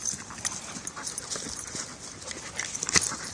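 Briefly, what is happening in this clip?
A dog pushing a large ball around with its nose and paws over dry leaves and pine needles: irregular scuffing, rustling and knocks, with a few louder knocks.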